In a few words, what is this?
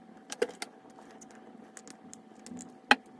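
handling noise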